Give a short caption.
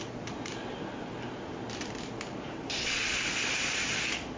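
Small scissors snipping through wig lace.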